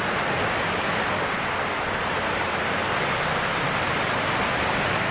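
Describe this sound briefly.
Fast floodwater of a swollen river rushing past bridge piers, a dense, steady hiss.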